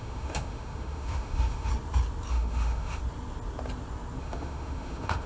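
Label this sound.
clicks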